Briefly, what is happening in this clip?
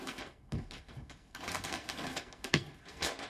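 Household cleaning products (an aerosol disinfectant can, a plastic spray bottle and a canister of wipes) set down one after another on a granite countertop: a series of sharp knocks on the stone.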